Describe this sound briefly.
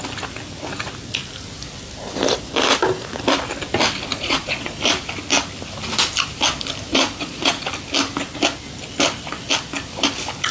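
A person chewing and crunching food.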